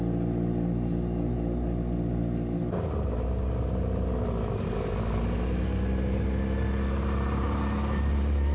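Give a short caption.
Fiat 131 Abarth rally car's engine running and revving as it pulls away and climbs through the revs, easing off again. After an abrupt cut, a BMW E30 rally car's engine runs, dips briefly.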